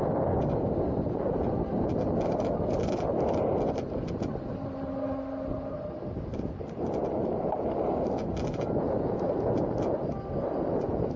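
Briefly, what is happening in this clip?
Wind buffeting the moving camera's microphone in swelling and fading gusts, with scattered light clicks and rattles.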